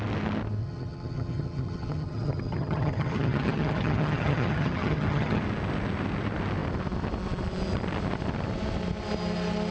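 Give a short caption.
DJI Phantom quadcopter's electric motors and propellers buzzing steadily in flight, heard close up from the camera mounted on the drone, over a rush of air.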